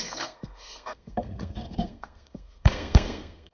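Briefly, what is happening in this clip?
Hand assembly of a homemade dry cell: scattered clicks, scrapes and knocks of acrylic, rubber and stainless steel plates and threaded rods being handled and fitted together.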